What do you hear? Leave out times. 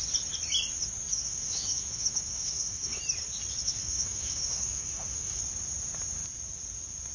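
Forest insects keeping up a steady high-pitched drone.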